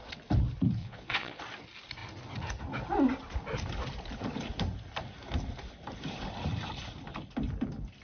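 A dog in a canoe whines once, a short falling note about two and a half seconds in, among the soft knocks and splashes of paddling.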